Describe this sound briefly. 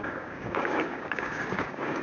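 Footsteps on gravel and the rustle of gear as an airsoft player moves, with a couple of sharp clicks.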